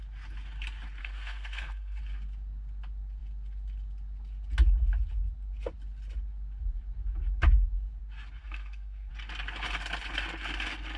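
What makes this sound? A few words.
rustling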